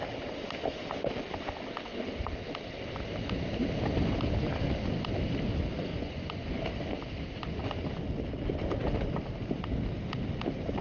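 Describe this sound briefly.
Mountain bike rolling fast downhill over rocks and dry leaves: a steady rumble and rattle from the tyres and bike.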